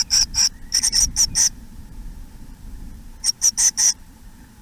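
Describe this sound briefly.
Nestling tits begging in a nest box.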